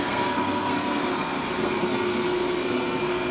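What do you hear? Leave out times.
Loaded stone train of a quarry line rolling past: steady, loud noise of wheels on rail.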